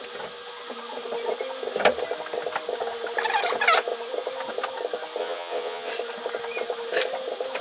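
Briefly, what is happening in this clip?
Saran wrap crinkling and rustling as it is handled around a small magnet, with a few sharp clicks. A faint steady hum runs underneath.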